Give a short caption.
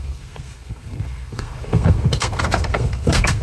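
Ford 6.0L Power Stroke V8 turbo diesel of a 2007 F-350 being started.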